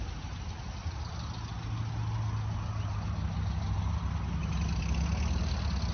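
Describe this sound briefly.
Air-cooled Volkswagen flat-four engines of Beetles and a Kombi pickup driving slowly past one after another.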